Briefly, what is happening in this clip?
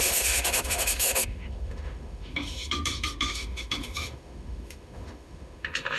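Kitchen handling sounds on a stainless steel counter: knocks, clinks and rubbing as a milk carton and a metal tumbler are moved about.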